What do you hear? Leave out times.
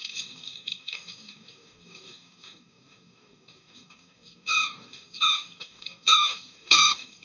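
A dog's squeaky toy squeaked by a toy poodle biting it.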